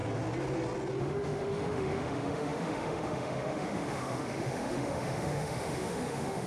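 Dirt late model race cars' V8 engines running at racing speed around the track, a loud, steady drone with the pitch wavering a little as they race.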